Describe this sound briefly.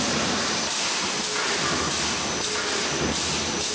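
Dowel basket side frame welding line running: a steady, rapid run of knocks from the machine's working strokes over a constant hiss.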